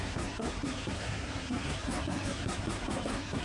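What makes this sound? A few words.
coloured pencil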